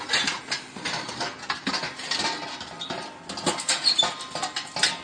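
Wire guard and metal top of a kerosene heater rattling and scraping against the heater body as they are fitted back on, a run of irregular light clicks and scrapes.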